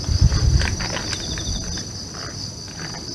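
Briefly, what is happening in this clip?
A steady, high-pitched insect chorus buzzing in the trees.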